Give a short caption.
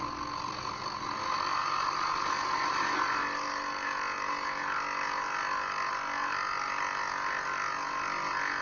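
Small milling machine running.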